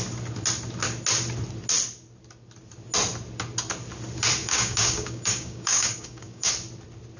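The plastic screen bezel of an HP ENVY dv6 laptop being pressed back onto the lid, its snap-in clips clicking into place. There are two runs of sharp clicks, with a short pause about two seconds in.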